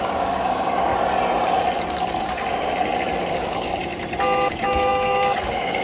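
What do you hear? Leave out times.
Simulated V8 engine sound from the ESS speaker sound modules in 1/10-scale RC crawlers, running steadily and rising in revs as they climb.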